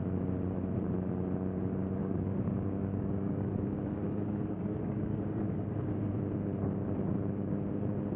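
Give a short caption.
Motorcycle engine running at fairly steady revs while riding, over a steady rushing noise. The engine note drifts slowly up and down.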